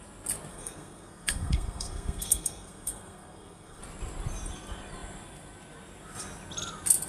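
Bangles clinking lightly now and then as the hands handle grass stalks, with soft rustling: about half a dozen short clinks spread over several seconds, over a faint outdoor background.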